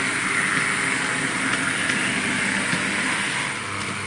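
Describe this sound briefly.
H0-scale model of a Bremen GT3 articulated tram running along its track: the steady whir of its small electric motor and drive, with wheels rolling on the rails and a few light clicks along the way.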